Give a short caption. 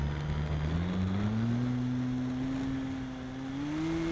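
Radio-controlled model airplane's motor and propeller, heard up close from a camera mounted on the model: several short throttle blips rising and falling in pitch.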